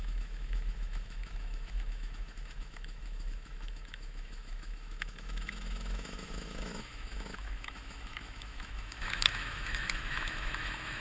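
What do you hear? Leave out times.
Enduro dirt bike running as it rides along a wet dirt track, heard from the rider's helmet camera with constant wind rumble on the microphone.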